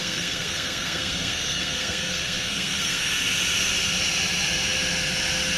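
Steady whine of the Norrköping-class fast attack craft R142 Ystad's gas turbines, with the rush of wind and wake, heard from the open deck while the boat runs at speed. The noise grows a little louder about halfway through.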